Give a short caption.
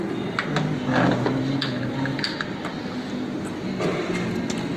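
Deckel FP-4M universal milling machine's spindle drive running steadily.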